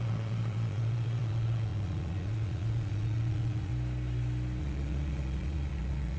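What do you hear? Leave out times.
Diesel engine of a small Komatsu crawler bulldozer running steadily under load as it pushes sand, with a dump truck's engine running as it tips its load.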